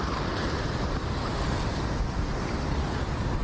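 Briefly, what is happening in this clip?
Ocean surf washing steadily onto the shore, with wind buffeting the microphone in low gusts.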